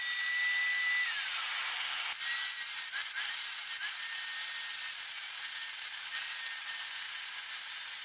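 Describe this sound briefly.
Circular saw cutting a spinning wooden blank on a drill-driven lathe. Its whine drops in pitch and recovers several times as the blade bites into the wood.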